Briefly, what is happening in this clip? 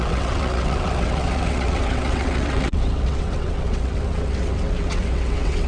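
Engine of a small crane-equipped cargo truck running steadily at idle, a constant low hum.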